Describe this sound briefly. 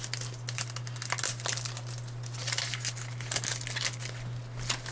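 Crinkling and tearing of a trading-card pack's foil wrapper as cards are handled: irregular crackles throughout, over a steady low hum.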